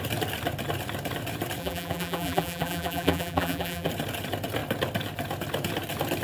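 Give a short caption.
Wire whisk beating butter and powdered sugar in a plastic bowl, its wires rattling and scraping quickly against the bowl's side as the mixture is creamed.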